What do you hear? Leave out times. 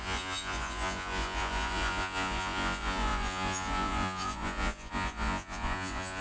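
Mini crawler bulldozer's diesel engine running under load as it pushes soil. The sound is steady.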